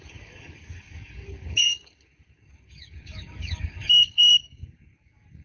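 Short, shrill whistle blasts: one about one and a half seconds in, then two quick ones close together near the end, each a single steady high note. Low rumbling noise lies beneath them, with fainter chirp-like sounds just before the pair.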